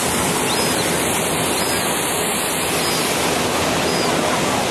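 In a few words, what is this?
gull chick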